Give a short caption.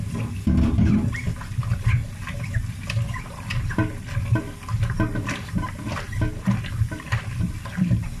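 Tap water running into a metal bowl in a stainless steel sink while soaked mushrooms are rubbed and rinsed by hand, with splashing and many small clicks and knocks.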